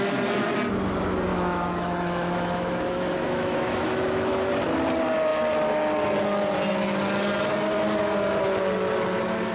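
Vanwall Vandervell 680 hypercar's naturally aspirated Gibson V8 running at racing speed as the car passes, loud and steady. Its engine note climbs slowly through the middle and eases down near the end.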